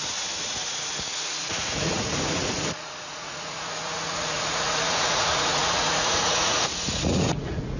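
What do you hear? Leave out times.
Steady hissing of a spinning abrasive disc on an angle grinder working the edge of a steel hatchet handle.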